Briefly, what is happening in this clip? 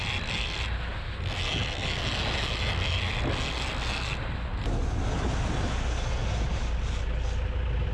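Steady low rumble of a Bertram sportfishing boat's engines under way, with the wake rushing and hissing past the stern.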